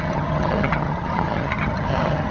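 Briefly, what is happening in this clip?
Bicycle riding over a rough off-road forest trail: the bike rattles with many scattered clicks over a steady low hum.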